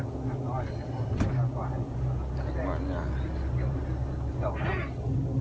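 Steady low drone of a bus engine and running gear, heard from inside the passenger cabin.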